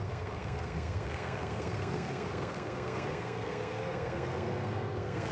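Engines of several full-size demolition derby cars running loud and revving together, their pitch rising and falling as the cars drive and push against one another.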